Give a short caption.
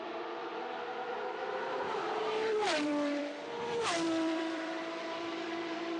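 Ferrari FXX K's V12 at full throttle as the car passes and accelerates away, pitch climbing through each gear and dropping at every upshift. Several quick upshifts, three of them marked by a sharp crack.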